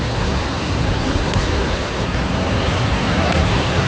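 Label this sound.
golf club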